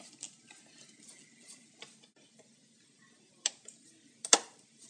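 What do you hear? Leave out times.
Screwdriver turning the screws of a 27-inch iMac's memory access cover in its bottom edge: faint, scattered metallic ticks and clicks.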